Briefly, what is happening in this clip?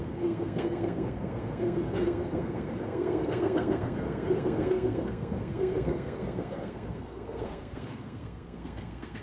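A train passing on the rails, its wheels clicking over the rail joints with a steady hum underneath.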